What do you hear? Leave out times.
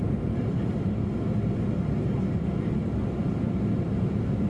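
Steady cabin noise of an Embraer E175 airliner in flight, heard from a window seat by the wing: the deep, even rush of its two GE CF34 turbofan engines and the airflow, with a faint steady tone above it.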